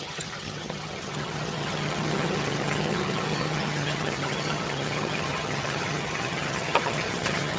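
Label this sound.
ambient noise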